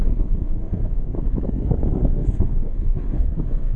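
A car rolling slowly along a gravel driveway, heard from inside the cabin: a steady low rumble of engine and tyres with an irregular crackle from the gravel.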